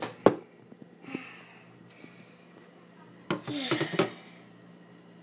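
A few sharp knocks, the loudest about half a second in, then a short burst of clattering and rubbing a little after three and a half seconds.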